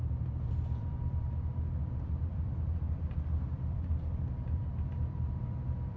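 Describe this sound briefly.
Scania N94UD East Lancs OmniDekka double-decker bus heard from inside while under way: its 9-litre five-cylinder diesel engine drones steadily and low.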